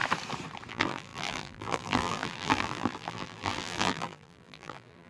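Paper padded mailer being handled and opened by hand: crinkling and rustling paper with scattered crackles, fading to a faint rustle about three and a half seconds in.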